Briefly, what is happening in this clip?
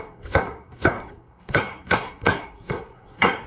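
Kitchen knife chopping onion on a wooden cutting board.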